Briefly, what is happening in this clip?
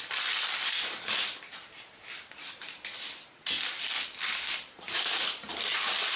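Paper rustling and crinkling as it is pulled open by hand from around a crepe roll. It comes in bursts.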